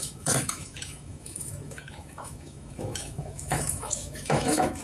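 Sounds of eating with chopsticks: chopsticks clicking against porcelain rice bowls, with wet mouth sounds of chewing. There are a few sharper clicks about half a second in and again near the end.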